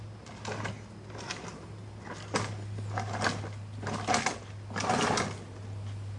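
Electric motor and gearbox of a child's battery-powered ride-on ATV whirring in short stop-start bursts, about one a second, over a steady low hum.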